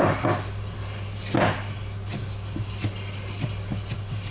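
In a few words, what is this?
spatula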